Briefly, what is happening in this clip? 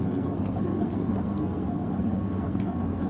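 A steady low mechanical hum runs at an even level, with a few faint soft clicks of eating by hand from a steel plate.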